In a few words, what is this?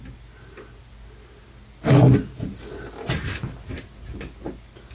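cabinet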